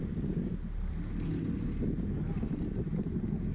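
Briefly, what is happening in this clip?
Wind buffeting the microphone over the steady low rumble of a sport-fishing boat's engines, with water churning at the stern.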